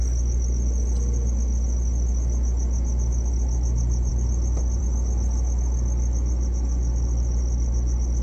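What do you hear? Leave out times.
Crickets trilling steadily in a fast, even, high-pitched pulse, over a low steady rumble.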